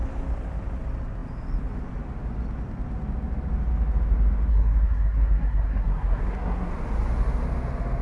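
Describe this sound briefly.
Road traffic: a low, steady rumble of cars on the road that swells and fades a few times as vehicles go by.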